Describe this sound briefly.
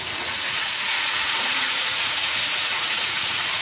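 Hot oil sizzling steadily in a wok as battered pieces deep-fry.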